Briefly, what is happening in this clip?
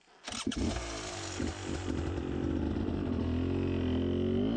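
Beta enduro motorcycle engine revving up and down over and over, its pitch rising and falling with each blip of the throttle as the bike crawls up a rocky climb under load.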